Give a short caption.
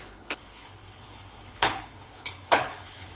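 A metal utensil knocking and scraping in a frying pan as a child chops at and breaks up an omelette.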